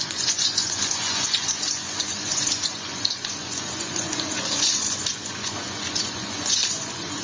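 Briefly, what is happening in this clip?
Batter-coated cauliflower pakoras deep-frying in hot oil in a kadai, a steady dense sizzle and crackle as more pieces go into the oil.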